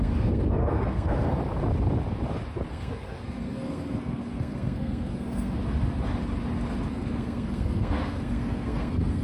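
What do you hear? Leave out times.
Tracked demolition excavator working on a concrete building.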